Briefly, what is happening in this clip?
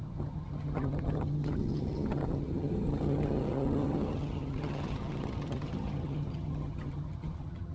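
1994 Chevrolet Impala SS's LT1 V8, breathing through Tri-Y headers and a 2.5-inch catback exhaust, heard from inside the cabin during a hard autocross run. The engine revs up and eases off again and again through the tight sections.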